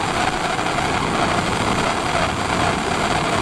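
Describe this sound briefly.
Handheld turbo torch burning with a steady roar as its flame heats a copper pipe elbow up to soldering temperature, about 260 degrees.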